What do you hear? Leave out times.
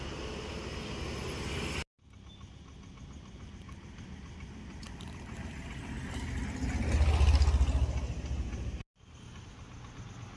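Road traffic.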